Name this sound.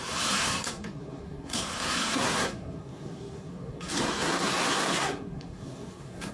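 cordless drill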